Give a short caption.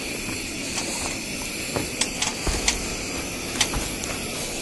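Footsteps on a gritty, sandy marl floor and handling noise from a handheld camera: scattered soft clicks and scuffs over a steady low hiss.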